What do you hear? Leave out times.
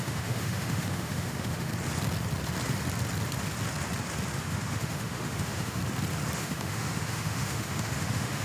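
Black Cat "SHHH!!!" ground firework burning, spraying sparks: a steady rushing hiss with no loud bangs.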